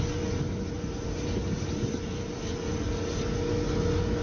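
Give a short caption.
Mobile crane's engine running at raised revs while lowering a cap over a burning gas well.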